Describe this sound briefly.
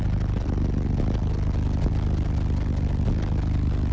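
Six Sundown ZV5 15-inch subwoofers playing loud, deep bass notes inside the vehicle cabin, the low notes stepping between a few pitches, with a rough, rattly edge over the bass.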